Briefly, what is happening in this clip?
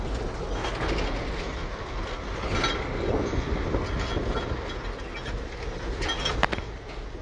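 Cab noise of an Isuzu FRR truck driving on a rough dirt road: the diesel engine runs with a steady low rumble.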